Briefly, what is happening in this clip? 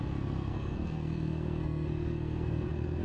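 Kawasaki KLX150's single-cylinder four-stroke engine running under way on a gravel road.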